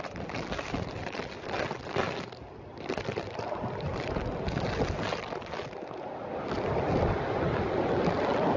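Hurricane-force wind gusting with heavy driving rain, a dense rushing noise on a phone's microphone. It eases briefly about two and a half seconds in, then the gusts grow louder toward the end.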